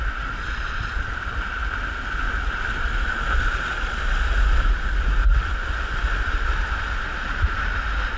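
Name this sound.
camera handling noise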